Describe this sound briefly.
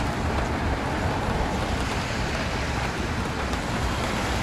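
Steady rain on a wet city street: a constant hiss of rain and tyres on wet pavement over the low rumble of passing traffic.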